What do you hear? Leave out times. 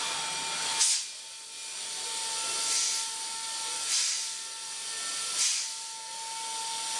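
PADE Sincro five-axis CNC machining center running: a steady rushing hiss.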